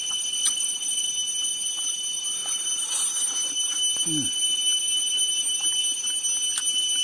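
Soft chewing and lip-smacking clicks of a man eating chicken and rice with his hand, over a steady high-pitched insect drone. A short low "mm" falls in pitch about halfway through.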